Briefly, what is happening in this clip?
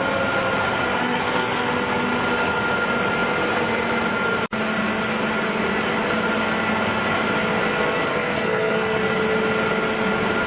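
PET pelletizing line running: the extruder's motors and machinery make a steady loud hum and hiss with several steady tones.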